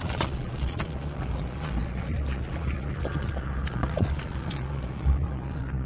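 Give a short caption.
Metal collar tags jingling in quick scattered clicks as a Cavalier King Charles spaniel puppy moves about.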